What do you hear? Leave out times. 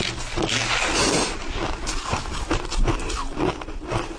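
A person crunching and chewing mouthfuls of frozen shaved ice close to a clip-on microphone: a dense, continuous run of crisp cracks and crackles.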